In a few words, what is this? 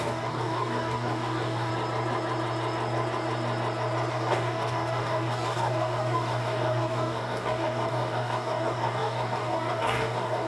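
machine hum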